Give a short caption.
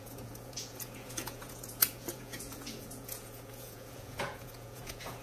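Irregular light clicks and taps of plastic as a replacement HP Envy x360 15m laptop keyboard is handled, pressed and seated into the laptop's top case.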